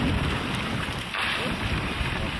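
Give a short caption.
Canoe being forced through slush ice on a freezing river: ice grinding, scraping and knocking against the hull and paddles, with wind on the microphone and brief voices.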